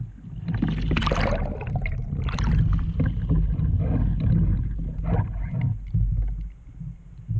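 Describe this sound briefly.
Water splashing and sloshing against a Trak kayak's deck and hull under a low rumble of wind on the microphone.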